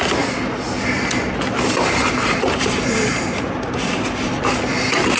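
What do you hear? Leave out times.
Cardboard box and packaging being handled while a toy remote-control car is unboxed: irregular taps, knocks and scrapes.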